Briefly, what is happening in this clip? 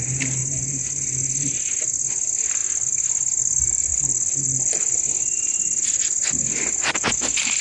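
Crickets chirring in a steady, high-pitched, unbroken drone.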